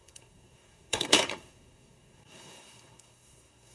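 A short clatter of several hard knocks and clicks about a second in, like a small hard object being handled or set down, followed by a soft rustle a little later.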